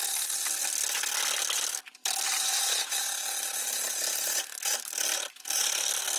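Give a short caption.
A turning tool taking a roughing cut on a monkey puzzle log spinning on a wood lathe: a loud, rough scraping hiss over the steady hum of the lathe motor.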